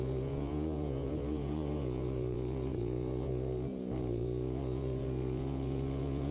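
Enduro dirt bike engine running under throttle on an uphill climb, its pitch rising and falling with the throttle, with a brief drop about three and a half seconds in.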